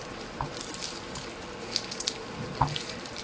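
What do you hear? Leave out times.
Soft handling sounds of plastic-gloved hands pressing and turning a whole fish in flour on a ceramic plate, with a few light knocks on the plate.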